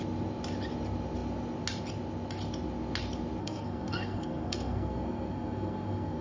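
Metal spoon clinking and scraping against a plastic tub while stirring macaroni salad, in irregular sharp clicks that stop about four seconds in.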